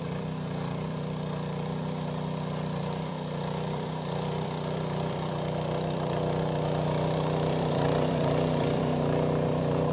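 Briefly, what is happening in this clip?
Small single-cylinder petrol engine of a 7 hp power weeder running steadily under load while its tines till soil.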